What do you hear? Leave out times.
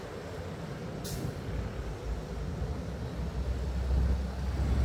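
Motorcycle riding through city traffic: a steady engine rumble under wind and road noise, with other vehicles around.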